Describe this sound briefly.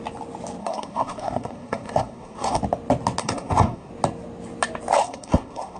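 Metal blade scraping and clicking against the shell of a large pearl oyster as it is pried at the edge, in irregular sharp clicks and short scrapes.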